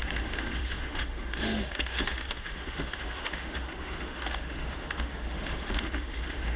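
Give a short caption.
Mountain bike rolling along a dirt singletrack: steady tyre and riding noise with a deep rumble, and frequent small clicks and rattles from the bike over the bumps.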